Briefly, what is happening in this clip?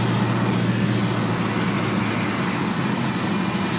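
A vehicle's engine runs steadily with road noise, heard from inside the cab while driving on a highway, gradually getting quieter.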